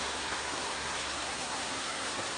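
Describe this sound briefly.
Steady rush of water tumbling over rocks in a stream.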